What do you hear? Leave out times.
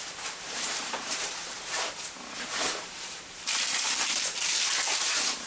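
Rustling and handling noise as school supplies are packed into a book bag.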